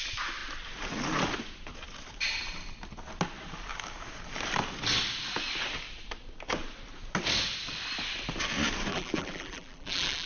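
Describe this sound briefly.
A cardboard shipping box being cut open and unpacked: irregular rustling and scraping of cardboard and foam packing, with short knocks as flaps and contents are handled.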